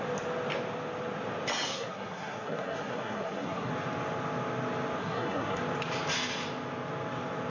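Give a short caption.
Steady roar and hum of a hot-glass studio's glory-hole burner and blowers, with about six short clinks of steel tools against the glass spread through.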